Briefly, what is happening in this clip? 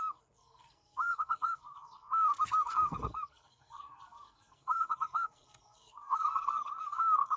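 Several zebra doves (perkutut) cooing.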